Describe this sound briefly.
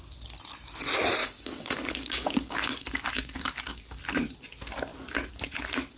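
Close-miked mouth sounds of a person chewing a mouthful of lasagna: irregular short clicks and smacks.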